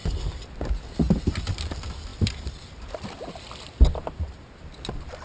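Scattered knocks and low thumps on a bass boat's deck as a hooked bass is fought and netted, the loudest a sharp thump about three and a half seconds in.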